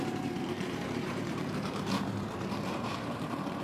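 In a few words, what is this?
race car engine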